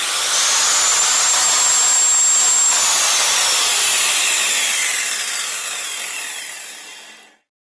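Old Makita 5601N corded circular saw running free with no cut: the motor's whine rises as the blade spins up, holds steady for about two seconds, then falls away after it is switched off, and the blade coasts down to a stop near the end.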